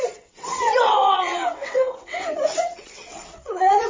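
Girls' high-pitched squealing and laughing voices, with one long squeal falling in pitch about a second in.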